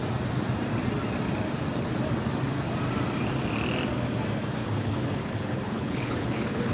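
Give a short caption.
Steady low rumble of vehicle engines and street traffic, with a crowd of people talking.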